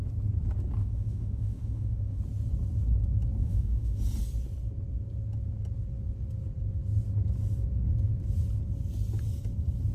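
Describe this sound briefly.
Car driving along a road, heard from inside the cabin: a loud, steady low rumble of road and engine noise with a faint steady hum above it.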